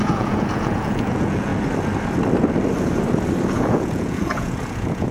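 Bicycle riding on a paved path: wind buffeting the microphone over the tyres' rolling noise, with a few light clicks and rattles. The noise eases somewhat in the second half as the bike slows.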